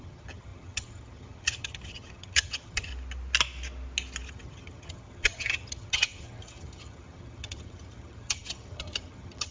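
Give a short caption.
Aviation tin snips cutting angled notches into thin aluminium lighting track. The blades bite in a series of sharp, irregular snips and clicks as the metal is worked through cut by cut.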